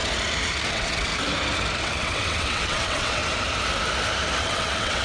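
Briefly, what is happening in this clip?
Small electric motors of 1/16-scale Jada toy RC cars whirring steadily as the cars drive.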